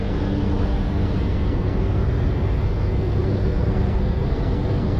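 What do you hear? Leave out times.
Steady drone of a skydiving jump plane's engines mixed with loud wind rushing through the open jump door and buffeting the helmet camera's microphone.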